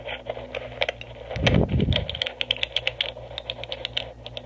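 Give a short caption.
A lock pick working inside an EVVA MCS magnetic rotor lock under tension, amplified by a contact microphone: a dense run of small metallic clicks and scrapes as the rotors are probed. A few dull thumps come through, and a steady low hum sits underneath.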